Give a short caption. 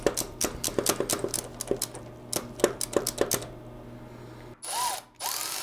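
Rapid irregular clicking from a hand screwdriver working a hose fitting, over a steady low hum.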